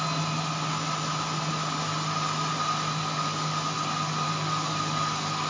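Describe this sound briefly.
River tour boat's engine running underway.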